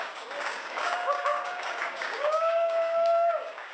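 Audience applauding and cheering, with one long high held whoop from about two and a half seconds in.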